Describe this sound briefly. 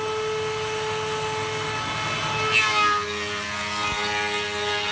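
Woodworking shaper (spindle moulder) running with a steady whine.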